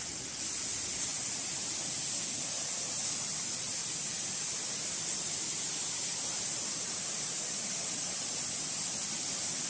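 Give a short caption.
Steady rush of a stream's headwaters: flowing water in rapids or a small fall, an even, unbroken hiss with no let-up.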